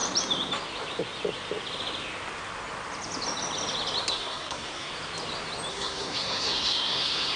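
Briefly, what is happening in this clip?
Small songbirds singing: quick trilled and warbled phrases, one after another, over a low background hiss.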